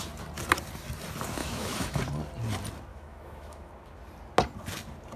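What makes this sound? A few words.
handling noise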